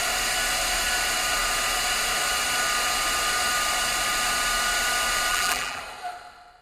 Sound effects > Objects / House appliances
MACHAppl-Distant Hair Dryer, Turn On, Run, Off Nicholas Judy TDC
A hair dryer turning on, running and turning off in distance.
distance, home, house, run